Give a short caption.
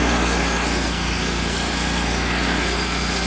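Wood-Mizer portable band sawmill running, its blade sawing through a white oak log with a steady hiss over the engine.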